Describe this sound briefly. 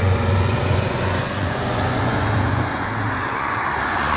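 A Scania 143 420 truck's V8 diesel engine pulling a trailer past at speed: the engine note rises.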